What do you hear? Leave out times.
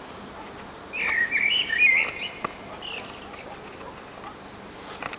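Common blackbird singing from a high perch.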